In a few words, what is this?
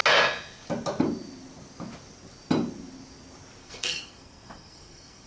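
control arm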